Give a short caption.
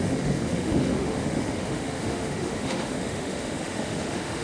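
Steady rain with thunder.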